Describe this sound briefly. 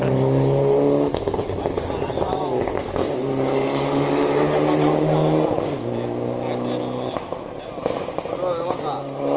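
Rally car engine revving hard through its gears along the stage, the pitch rising and falling again and again as it accelerates and brakes between corners.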